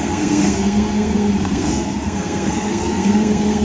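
V8 Supercar race engines running, a loud steady drone that swells and fades slightly in pitch and strength.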